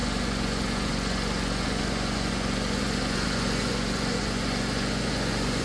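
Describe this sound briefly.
Toro stand-on mower's engine running steadily as the machine is driven across grass.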